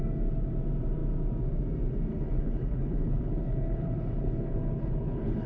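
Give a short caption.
Fendt tractor's engine and drivetrain running while driving, heard from inside the cab as a steady drone with a whine on top.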